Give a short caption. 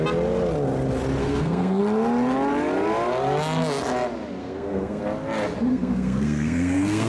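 Performance car engines accelerating hard one after another along a street, each climbing in pitch and dropping back again and again through gear changes.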